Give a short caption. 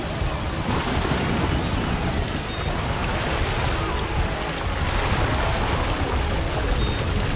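Strong wind buffeting the microphone over the rush of open sea and a boat underway, with indistinct voices now and then.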